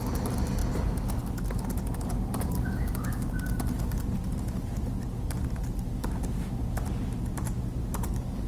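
Typing on a MacBook Pro laptop keyboard: light key clicks coming irregularly, over a steady low hum.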